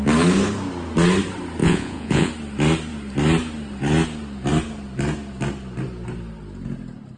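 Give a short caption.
Gravely JSV3000 side-by-side's diesel engine, run bare on the bench through a tall upright exhaust stack, being revved by hand in quick repeated throttle blips.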